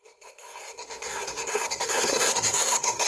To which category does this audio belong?
Sound effects > Objects / House appliances